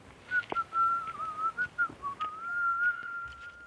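Human whistling: a single wavering note, mostly level with a few small dips, held for about three and a half seconds. A sharp click sounds just as the whistle begins.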